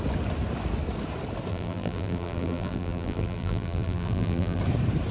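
Wind noise on the microphone over surf, with water splashing as a large stingray thrashes in shallow water.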